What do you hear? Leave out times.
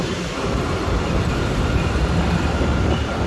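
Steady low rumble of vehicles in motion, swelling and easing a little.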